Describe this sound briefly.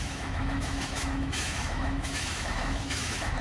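Scania 113H truck's air suspension letting out air, a loud hiss in uneven spurts as the truck is lowered, over the low rumble of its idling diesel engine.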